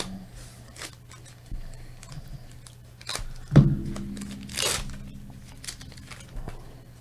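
A trading-card pack wrapper being torn open by gloved hands: short crinkles and rips, a sharp thump about three and a half seconds in, then a longer tear about a second later.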